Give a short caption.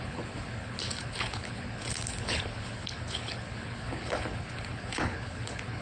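Thick slime with mixed-in pieces being squished, stretched and poked by hand in small plastic tubs: irregular small clicks and pops, with a few dull handling bumps.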